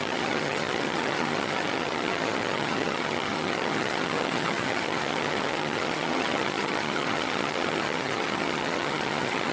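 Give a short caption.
Shallow stream flowing and rippling steadily over a stony bed.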